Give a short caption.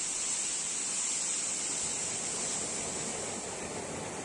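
Large waterfall in full spate with snowmelt, a steady rush of falling water.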